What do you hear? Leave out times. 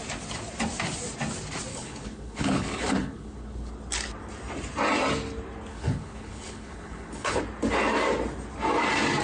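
Cleaning cloth wiping kitchen surfaces: a handful of irregular rubbing swipes with quiet gaps between.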